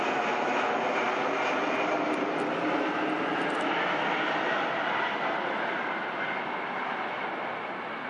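McDonnell Douglas MD-11 trijet passing low overhead on landing approach, gear down. The steady rushing jet-engine noise slowly fades as the airliner moves away.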